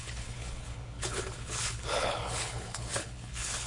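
Rustling and scraping in dry leaf litter and dirt, in a few short bursts, as a flat shovel is shifted over the ground.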